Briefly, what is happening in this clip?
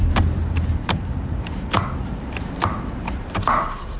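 Kitchen knife cutting vegetables on a wooden cutting board.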